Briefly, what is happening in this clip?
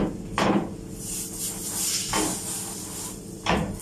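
Stuffed bread loaves frying in a non-stick pan, with many short clicks, taps and scrapes of a metal spatula against the pan and aluminium foil crinkling as it is folded over a plate.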